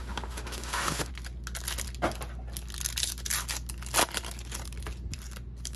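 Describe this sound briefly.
Plastic and foil wrappers of a Topps 2020 Series 2 baseball card blaster box being torn open and crinkled as the box and its packs are unwrapped. The rustles and tears come irregularly, over a steady low hum.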